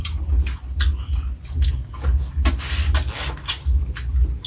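Lychees being peeled and eaten by hand: an irregular string of small clicks and crackles from the shells cracking and the skins tearing, mixed with mouth and chewing sounds, over a low rumble.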